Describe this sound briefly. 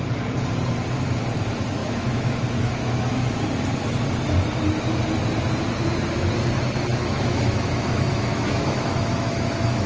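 Steady running noise inside a moving MTR M-train metro car: a constant low rumble from the wheels and running gear, with faint steady motor tones above it.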